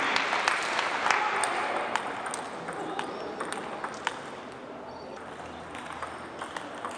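Table tennis ball clicking off the bats and the table in a rally, sharp, irregularly spaced ticks.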